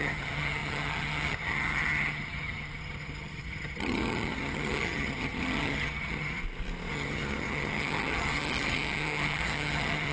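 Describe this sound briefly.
TM Racing motocross bike's engine, heard onboard at race pace, revving up and dropping off over and over as the throttle is opened and shut through corners and over bumps, with wind rushing over the microphone.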